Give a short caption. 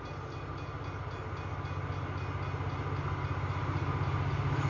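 Diesel-hauled passenger train approaching and passing at speed.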